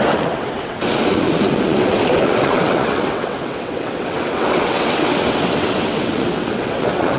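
Heavy ocean swell breaking into surf and washing back, the rush of water swelling and easing in surges.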